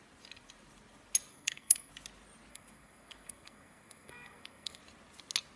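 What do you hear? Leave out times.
Small stainless steel swivel pulley blocks handled and turned over, metal clinking and clicking against metal in scattered sharp ticks.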